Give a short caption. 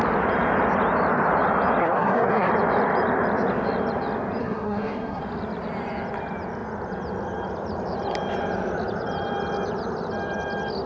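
Turbofan engines of an Embraer E-Jet airliner at climb power just after takeoff.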